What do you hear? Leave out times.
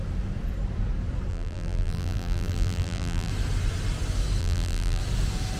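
Outdoor city-square ambience: a steady low rumble of street traffic, with faint voices of passers-by.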